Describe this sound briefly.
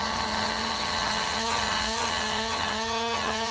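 Two-stroke chainsaw running near full throttle while cutting into a dead tree trunk, its pitch wavering under load.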